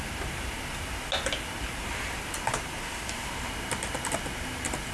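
A computer keyboard's keys clicking faintly and irregularly, a handful of scattered keystrokes against near silence, with a small cluster of clicks about four seconds in.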